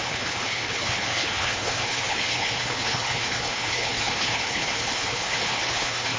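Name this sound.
sawmill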